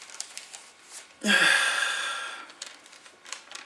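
A man's sigh: one long breathy exhale about one and a half seconds in, fading away over about a second. Faint small clicks come before and after it.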